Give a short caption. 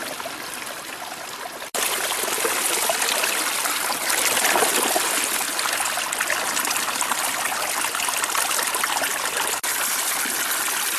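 Shallow rocky stream running and trickling, heard in several cut-together stretches of differing loudness.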